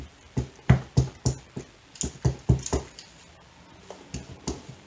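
Light plastic taps and clicks, about four a second, thinning out in the second half, as the tip of a plastic sealer bottle is dabbed over the resin drills of a diamond painting.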